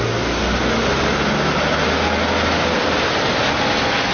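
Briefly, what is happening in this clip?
Trains passing through a station.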